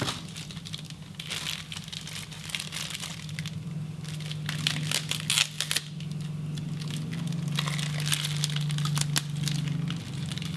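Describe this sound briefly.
Thin plastic bag crinkling and rustling as a monitor cable packed inside it is handled and turned over, with scattered sharp clicks from the plastic adapter and plugs.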